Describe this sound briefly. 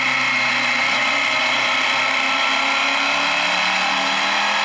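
A Suzuki Gladius's 645 cc V-twin motorcycle engine running on the move, its revs rising and falling through the bends.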